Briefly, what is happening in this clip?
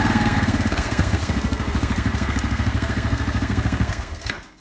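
Yamaha Grizzly ATV engine running under way with a wavering whine.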